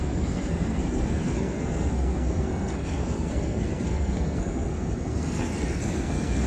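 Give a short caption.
Freight train's hopper wagons and flat wagons rolling past at close range: a loud, steady rumble and rush of steel wheels on the rails.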